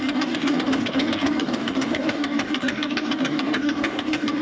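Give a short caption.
4-inch scale Foster steam traction engine working hard under load through deep grass on about 55–60 psi of steam, its chimney exhaust chuffing in a fast, even beat over a steady drone.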